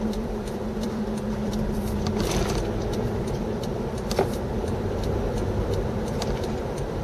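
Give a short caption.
A car's engine and road noise heard from inside the vehicle.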